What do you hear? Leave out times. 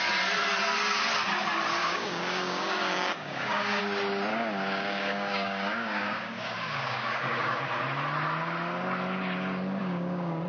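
Drift cars' engines revving at high load, their pitch rising and falling, with tyres squealing as they slide.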